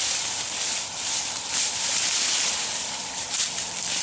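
Dry, dead cucumber vines and leaves rustling and crackling as they are pulled by hand from a wire trellis, with irregular short crackles.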